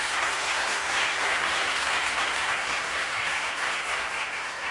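Audience applauding, a steady wash of many hands clapping that tapers off near the end.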